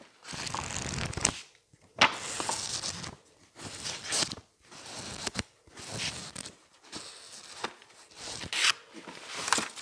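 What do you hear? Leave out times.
Thin pages of a thick dictionary being flipped and riffled quickly by hand: an irregular run of papery swishes and flutters, some drawn out and some short and sharp, with brief pauses between.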